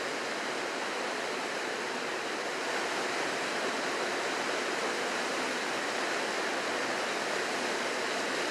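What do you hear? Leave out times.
Small waterfall pouring into a plunge pool.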